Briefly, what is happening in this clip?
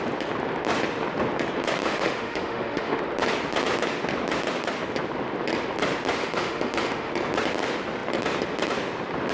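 Aerial fireworks display: a continuous barrage of rapid pops and crackling as comets and shells burst overhead, with louder bursts scattered through it.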